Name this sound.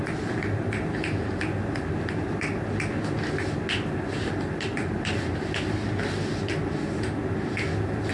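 clicks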